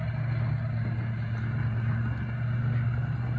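Pickup truck engine running at low speed while towing a snowmobile on a rope, a steady low hum.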